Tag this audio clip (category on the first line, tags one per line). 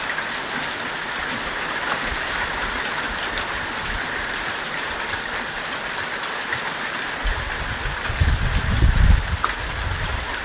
Soundscapes > Nature
lightning
weather
thunderstorm
field-recording
nature
storm
thunder-storm
thunder
rain